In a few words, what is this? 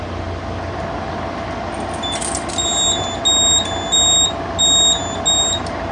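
fire alarm panel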